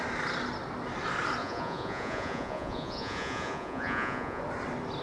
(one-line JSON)
{"title": "Ленинский пр-т., Москва, Россия - Courtyard of an apartment building", "date": "2020-06-26 16:14:00", "description": "Courtyard of an apartment building. Summer day. Sunny. You can hear birds chirping and crows cawing loudly. Then the sweeper makes a noise.", "latitude": "55.71", "longitude": "37.59", "altitude": "153", "timezone": "Europe/Moscow"}